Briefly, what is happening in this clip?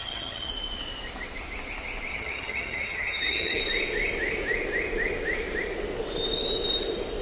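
Forest birds calling.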